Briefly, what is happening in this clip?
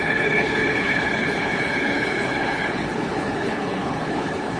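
Taipei Metro Circular Line train heard from inside the car as it runs into the station: running rumble under a whine from the traction electrics that moves in stepped tones.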